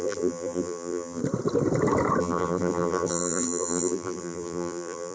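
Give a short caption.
Scuba diver breathing through a regulator, heard underwater.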